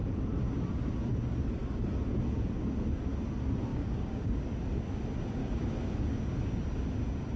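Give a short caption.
Staten Island Railway R44 subway car running at speed, heard from inside the car.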